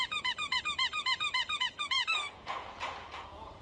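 Bicycle brake squealing in a fast, even series of short squeaks, about six or seven a second, as the bike slows, stopping about two and a half seconds in. A low rumble of wind and road noise runs underneath.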